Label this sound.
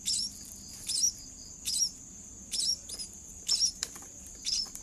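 nestling bird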